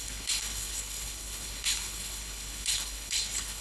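Computer mouse clicking: a handful of faint, single clicks at uneven gaps as points of a spline shape are placed one by one, over faint steady hum.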